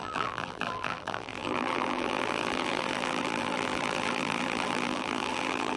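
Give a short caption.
Concrete block making machine running.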